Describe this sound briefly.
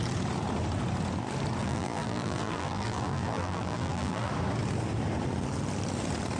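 A convoy of cruiser motorcycles riding slowly past one after another, their engines running in a steady low drone.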